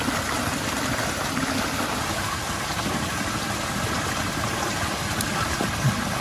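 Steady, even rushing background noise with no change through the stretch, with a brief low murmur at the start and another about six seconds in.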